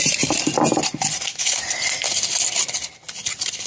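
Duct tape being handled and folded, crinkling and rustling, with irregular small clicks and taps.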